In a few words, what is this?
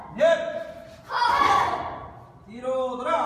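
shouting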